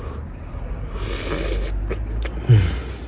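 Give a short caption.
Chewing and biting on bread soaked in stew juices, with scattered small mouth clicks close to the microphone.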